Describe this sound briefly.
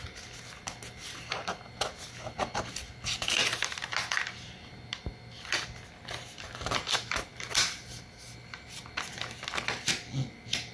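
Paper rustling and crinkling in irregular bursts as the flaps of paper foldables and sticky notes in a notebook are lifted, folded back and pressed flat, with scattered sharp clicks of paper handling.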